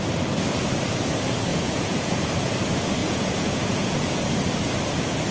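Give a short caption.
Flood-swollen mountain waterfall and torrent: muddy water rushing over boulders in a steady, loud noise.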